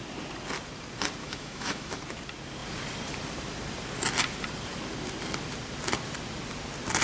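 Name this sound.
felting needle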